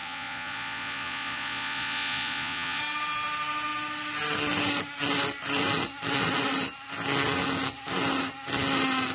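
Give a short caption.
High-speed rotary tool with a small burr grinding the transfer port of an Echo CS-670 chainsaw cylinder.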